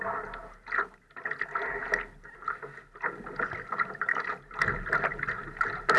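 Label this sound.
water on hull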